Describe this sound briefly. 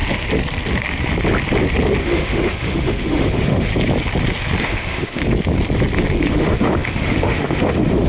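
Wind buffeting the microphone of a camera riding on a moving bicycle.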